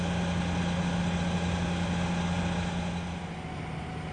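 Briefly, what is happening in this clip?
Fire engine's engine running steadily at idle with an even, unchanging pitch.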